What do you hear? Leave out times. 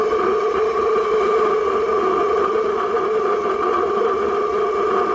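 Waste-oil burner firing, a loud, steady rush of flame with a constant hum in it.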